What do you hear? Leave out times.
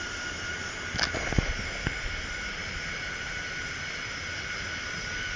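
Zip-line trolley pulleys running along the steel cable.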